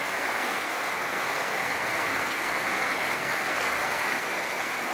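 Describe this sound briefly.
Heavy downpour of tropical rain, a steady, even hiss of rain falling on the ground and surroundings.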